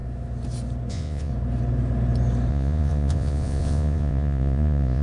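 Steady low machine hum with a few fixed pitches, a little louder from about two seconds in, with a few faint light clicks of balsa sticks being handled and set down.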